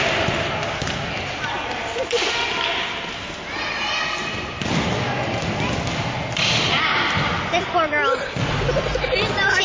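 Echoing gymnasium ambience: distant voices and the occasional thud of a basketball bouncing. Giggling comes in near the end.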